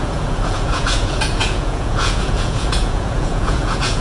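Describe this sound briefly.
Kitchen knife slicing raw beef on a cutting board: irregular light taps of the blade meeting the board, some in quick runs, over a steady low hum.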